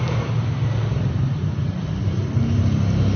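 A steady low engine hum, like a motor vehicle running nearby, over outdoor background noise.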